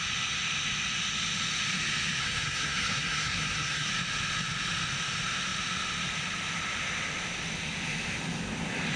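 Steady rush of wind over a helmet-mounted camera in wingsuit flight, the airflow noise loud and unbroken.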